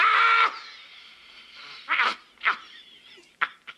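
A man's hysterical laughter: a long, held, high laughing cry that breaks off and echoes away under a second in. After a pause come two short, breathy gasping bursts, and a fainter one near the end.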